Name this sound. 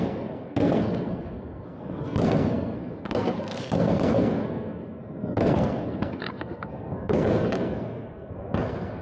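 fireworks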